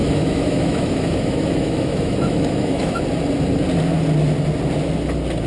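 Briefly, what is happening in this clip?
Jeep TJ engine running steadily under way.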